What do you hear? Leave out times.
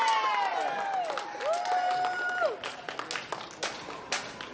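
Drill rifles clacking and slapping into the cadets' hands as they are spun, tossed and caught, a rapid, irregular series of sharp claps.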